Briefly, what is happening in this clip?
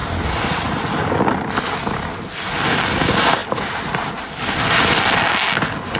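Yellow car-wash waffle sponge, soaked in foamy Pine-Sol suds, being squeezed and wrung by a rubber-gloved hand.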